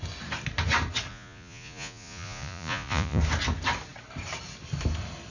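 A wooden door bumping and rattling in a string of uneven knocks and thumps as a dog paws and pushes at it from the other side, trying to reach treats beyond the gap under it.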